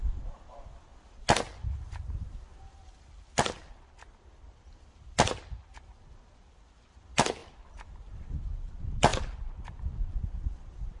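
Air revolver firing six .177 darts one after another, a sharp shot about every two seconds.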